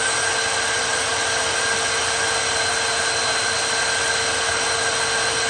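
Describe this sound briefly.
Hoover WindTunnel 3 bagless upright vacuum running at full power with its brush roll off, its nozzle drawing air through carpet: a loud, steady motor whine over a rush of air.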